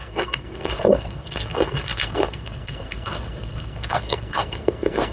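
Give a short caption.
Close-miked chewing and crunching of a crisp salad of lettuce, cucumber, purple onion and croutons: many irregular crunches with wet chewing between them.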